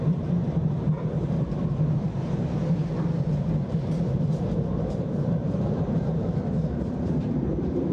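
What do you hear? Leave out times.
Siemens NF8 tram running along street track, heard from on board.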